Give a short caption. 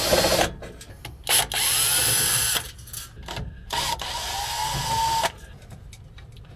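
Cordless drill/driver driving screws in four short runs, its motor whine rising as it spins up in some of them.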